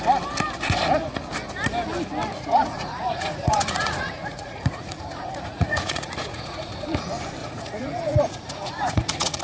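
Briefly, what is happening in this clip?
Players and spectators shouting and calling out across an outdoor futsal court.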